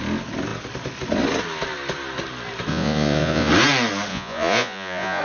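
Dirt bike engine revving up and down in quick blips as it works its way up a wet rock ledge, the pitch rising and falling again and again. The sharpest revs come about three and a half and four and a half seconds in.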